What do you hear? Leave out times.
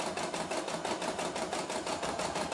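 CNY E960 portable computerized embroidery machine stitching a design, its needle going in a fast, even rhythm.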